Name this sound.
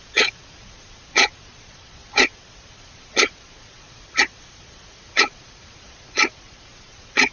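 clock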